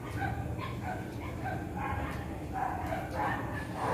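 A dog yipping and whimpering faintly, in short calls about three a second, over a low steady hum.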